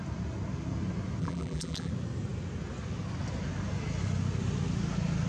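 Steady low outdoor rumble, a little louder in the second half, with two sharp clicks about one and a half seconds in.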